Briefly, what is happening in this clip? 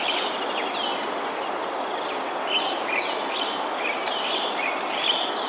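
Outdoor ambience.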